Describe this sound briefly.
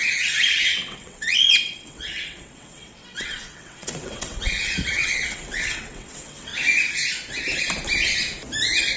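Cockatiels chattering and calling over and over in a colony aviary.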